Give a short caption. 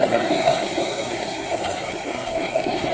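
Scuba diver breathing through a regulator, heard underwater.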